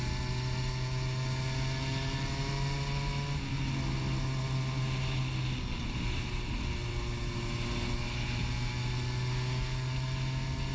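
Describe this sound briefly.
Racing go-kart engine at full race pace, heard from on board the kart.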